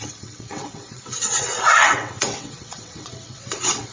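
Metal spoon stirring semolina in an aluminium kadai, with several short scrapes and knocks against the pan, the loudest about halfway through.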